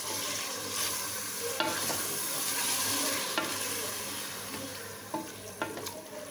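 Tomato, onion and yogurt masala sizzling in hot oil in a pot as a metal spatula stirs it, with several light knocks of the spatula against the pot. The sizzle grows fainter over the second half.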